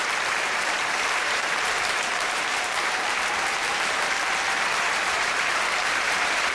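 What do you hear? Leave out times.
Audience applauding steadily.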